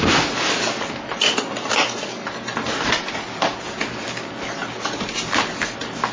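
Cardboard box being handled on a table: turned over and its outer sleeve slid off, with papery scraping and scattered taps and knocks.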